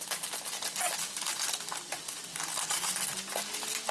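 Scissors cutting open the packaging of a mailed box, then the packaging rustling and crinkling as it is pulled open, a run of short snips and crackles.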